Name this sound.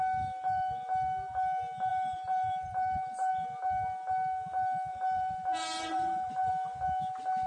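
crossing bell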